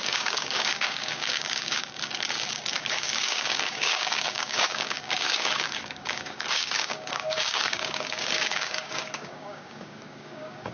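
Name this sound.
card pack wrapper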